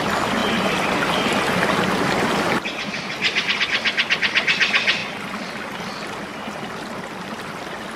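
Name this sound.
wildlife ambience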